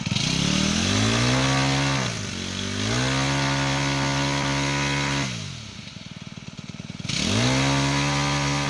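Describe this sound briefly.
Mitsubishi TL23 two-stroke brush-cutter engine revved by hand at the carburettor.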